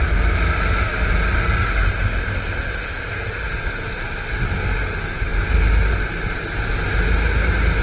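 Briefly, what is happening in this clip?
Onboard sound of a rental go-kart's engine with other karts around it.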